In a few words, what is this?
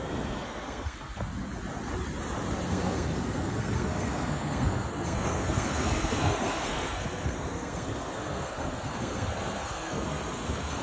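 ocean surf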